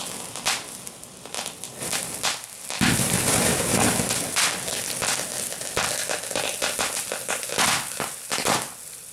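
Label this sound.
sandfire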